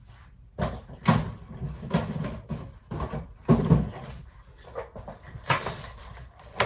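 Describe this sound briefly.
Kitchen handling sounds: irregular knocks and bumps as food packages, cupboard doors and utensils are moved about.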